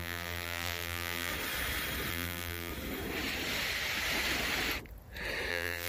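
A steady rushing hiss, dropping out briefly about four and a half seconds in.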